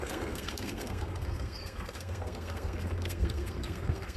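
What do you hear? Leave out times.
Footsteps and a small dog's claws ticking on wooden dock boards during a walk, over a steady low rumble.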